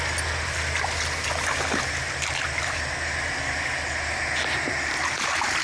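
Bernese Mountain Dog wading in shallow stream water, making small irregular splashes and sloshes, a few louder ones near the end.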